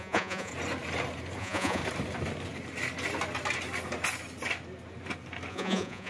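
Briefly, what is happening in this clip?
JCB backhoe loader's diesel engine running steadily while its bucket breaks down a brick wall, with repeated knocks and crashes of falling brick and masonry.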